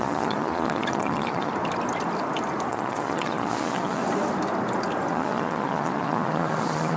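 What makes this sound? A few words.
cat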